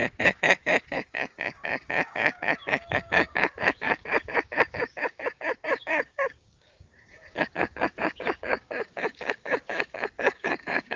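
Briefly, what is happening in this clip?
A man imitating a duck with his mouth.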